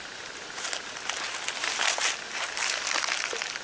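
Dry leaf litter crackling and rustling faintly as a bobcat carcass is shifted by hand on the ground, with one sharp click just after two seconds in.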